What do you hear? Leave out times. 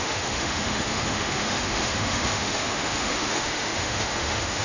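Steady rain falling.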